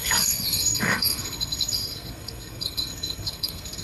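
Poodle snuffling at a plastic treat toy: two short, breathy snorts, the louder one about a second in.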